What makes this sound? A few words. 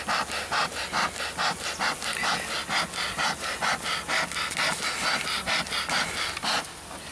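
hive tool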